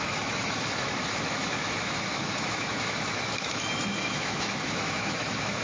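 Tractor-powered multi-crop thresher running steadily, a constant loud mechanical din of engine and threshing drum while it works.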